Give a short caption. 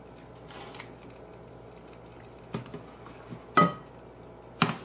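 A serving spoon scooping chicken and gravy filling out of a skillet and knocking against the pan and a casserole dish: scattered clicks and knocks.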